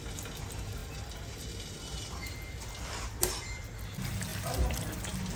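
Hot water pouring from a kettle into a bowl, starting in the last couple of seconds. It comes over quiet background, with a single sharp click about three and a half seconds in.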